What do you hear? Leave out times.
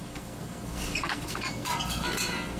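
Steady low drone of a car ferry's engines.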